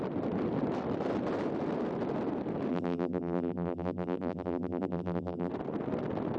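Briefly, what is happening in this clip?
Strong wind buffeting the microphone, a steady loud rush with constant crackling gusts.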